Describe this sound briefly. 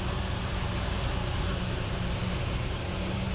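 1985 Jeep CJ7 Laredo's carbureted engine idling steadily on its own just after a winter cold start, after sitting unused for about two months.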